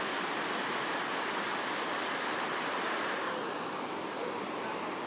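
Small waterfall pouring over a low rock ledge in a creek: a steady, loud rush of white water.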